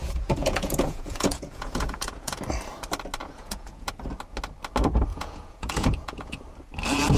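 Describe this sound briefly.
DeWalt cordless drill backing out the mounting screws of a Shurflo RV water pump, with scattered clicks and rattles of the tool and screws.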